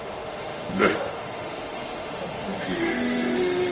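A man's voice speaking haltingly: a short word about a second in, a pause, then a drawn-out hesitation sound held steady near the end.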